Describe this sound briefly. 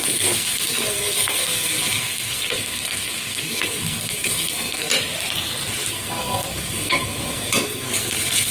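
Sliced onions and spices frying in oil in a wok with a steady sizzle, while a spatula stirs and scrapes them, knocking sharply against the pan many times at irregular intervals.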